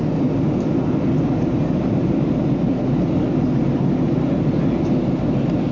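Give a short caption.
Steady cabin noise inside an Airbus A321 in flight: a constant low rumble of engines and rushing air.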